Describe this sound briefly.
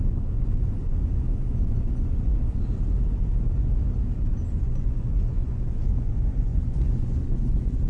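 Road noise inside a moving vehicle's cabin: a loud, steady low rumble of tyres and engine on an icy highway.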